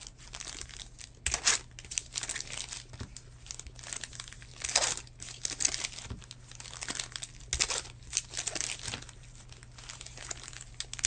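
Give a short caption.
Trading card pack wrappers being torn open and crinkled while the cards are handled, in short irregular rustling bursts over a faint steady low hum.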